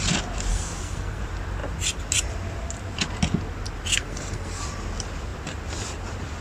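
Scissors snipping through a Merino guinea pig's long, matted curls: faint, short snips at irregular intervals.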